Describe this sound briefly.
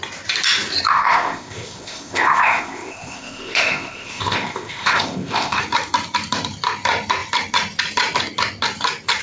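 A metal fork beating eggs in a plastic cup.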